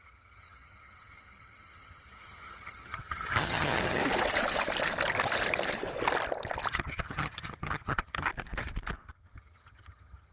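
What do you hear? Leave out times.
A breaking wave washing over a sit-on-top kayak in the surf: a faint wash of water.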